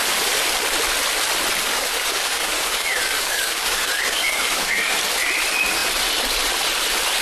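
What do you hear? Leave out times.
A forest river flowing, a steady rush of water, with a few brief bird chirps now and then.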